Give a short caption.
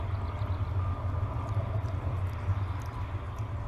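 Steady low rumble of outdoor background noise, unchanging throughout, with a faint thin higher tone now and then.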